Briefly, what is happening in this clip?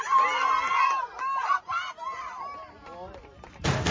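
High-pitched shouting voices on a football pitch.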